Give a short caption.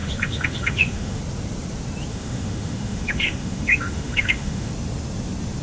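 Steady rush of a small waterfall cascading over rocks in a stream.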